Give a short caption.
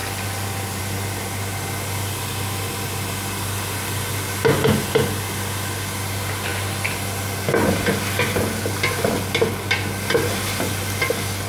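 Chopped red onions sizzling in hot oil in a pan, with a steady hiss throughout. A stirring utensil scrapes and knocks against the pan at irregular moments as the onions are sautéed.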